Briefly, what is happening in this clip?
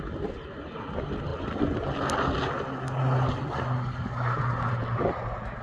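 Air Tractor 802 single-engine turboprop flying low past.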